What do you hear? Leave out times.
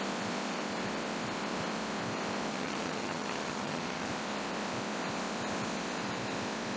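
Steady rushing hum of a laminar flow hood's blower pushing filtered air, with faint small clicks now and then.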